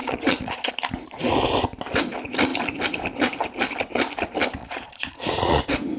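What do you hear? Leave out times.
A person eating close to the microphone: continuous wet chewing and crunching of a meal of instant ramyun noodles, kimbap and kimchi, with a few louder stretches of eating noise.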